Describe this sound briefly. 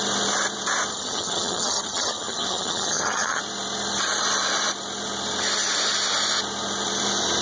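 Car engine idling steadily while brake parts cleaner is sprayed from an aerosol can in repeated short bursts of hiss around the intake manifold gasket. The idle does not change, a sign that there is no intake or vacuum leak there.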